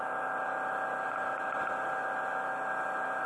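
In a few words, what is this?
boat motor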